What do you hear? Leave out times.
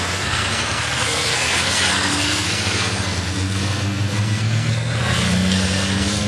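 Several diesel racing trucks running hard through a corner, their engines overlapping, with the pitch climbing as they accelerate out of it.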